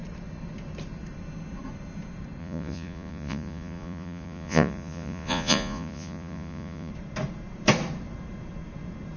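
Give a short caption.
Steady low hum of a ship's onboard machinery, broken by a few sharp knocks.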